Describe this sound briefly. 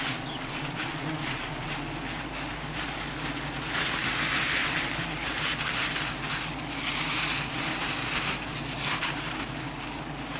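Giant honey bees buzzing around their exposed comb, a steady low hum, with rustling of grass and leaves and a few short crackles from handling close by.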